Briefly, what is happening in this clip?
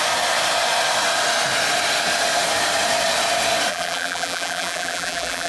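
Hair dryer running steadily, blowing on a Pomeranian puppy's damp fur after a bath: a steady rush of air with a whine.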